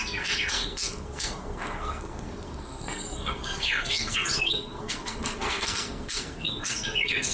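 Metal spoon beating an egg into milk in a small glass bowl: quick clinks and scrapes of the spoon against the glass. Short high chirp-like squeaks come in among them.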